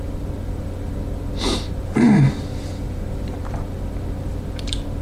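A man's nasal breath sounds: a quick sniff, then a louder short snort with a low falling pitch. A faint click follows near the end over a steady low hum.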